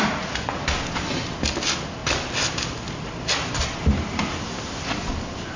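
Irregular small clicks, taps and rustles of hands handling things, with one louder knock about four seconds in.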